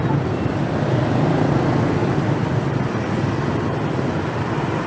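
Steady street traffic from many motorbikes, their engines running together in a continuous hum.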